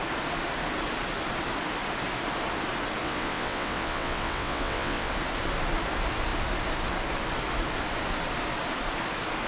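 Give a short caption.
Steady rush of flowing water from a woodland stream and its falls, an even hiss with no break.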